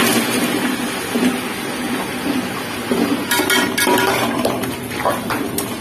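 Raw chicken pieces tipped from a metal colander into a metal cooking pot of masala, then a long metal spoon stirring and scraping against the pot, with a cluster of clinks and knocks about three and a half to four seconds in and a couple more near the end.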